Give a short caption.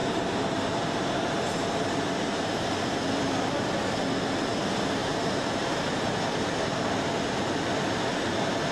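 Steady, loud running noise of factory machinery, an even rush with a faint steady whine in it.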